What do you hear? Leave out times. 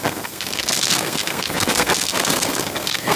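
Shoreline sound sped up twentyfold, squeezed into a dense, crackling hiss with rapid, irregular bursts.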